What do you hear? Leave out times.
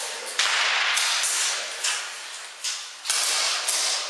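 Airsoft gunfire: a dense run of sharp snapping shots from airsoft guns, fired in rapid bursts with only brief pauses.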